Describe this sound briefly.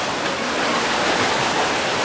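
Sea waves surging into a narrow rock chasm under an overhang, a steady rush of churning water.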